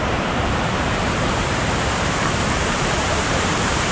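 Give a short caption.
Shiraito Falls' wide curtain of many thin streams pouring into a shallow pool: a steady rushing splash of falling water.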